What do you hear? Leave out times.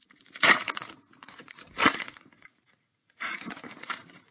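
A foil trading-card pack wrapper being torn open and crinkled by hand.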